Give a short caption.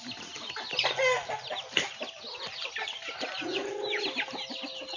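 A flock of chickens: chicks peeping continuously in many short, high-pitched calls, with hens clucking underneath.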